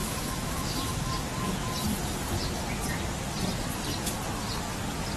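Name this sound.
outdoor ambience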